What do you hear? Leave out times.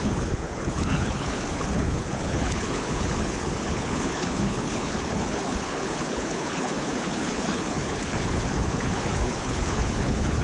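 Steady rush of water pouring over a concrete spillway.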